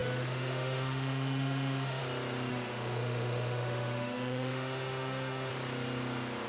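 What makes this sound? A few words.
car engine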